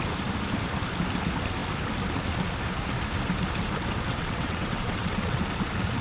São Miguel-Azores-Portugal, Caldeira Velha, running creek